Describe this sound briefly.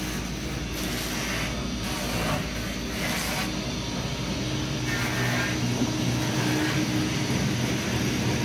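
Steady mechanical noise of running machinery.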